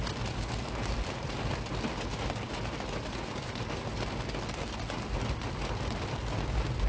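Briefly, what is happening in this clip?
Heavy rain drumming on a car's roof and windscreen, heard from inside the car as a steady patter of many fine drop hits.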